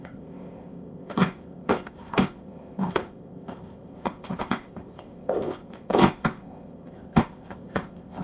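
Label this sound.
food processor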